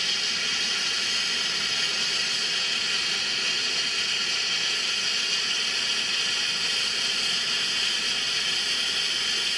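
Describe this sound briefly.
Steady loud hiss of steam escaping from a Chinese C2 0-8-0 narrow-gauge steam locomotive that is in steam.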